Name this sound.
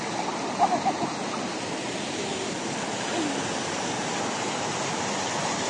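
waterfall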